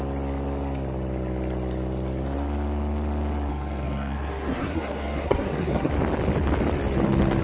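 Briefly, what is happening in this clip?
A vehicle engine running at a steady drone, its pitch stepping up and down slightly a couple of times.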